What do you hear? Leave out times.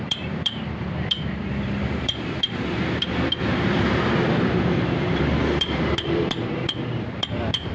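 Light hammer taps on a drift, metal on metal with a short high ring each time, seating the new axle oil seal into the rear axle housing of a Toyota Tamaraw FX a little at a time. The taps come in quick runs.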